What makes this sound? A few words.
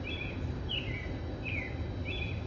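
bird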